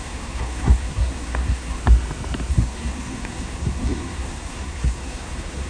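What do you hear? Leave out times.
Handling noise on a handheld camcorder's built-in microphone.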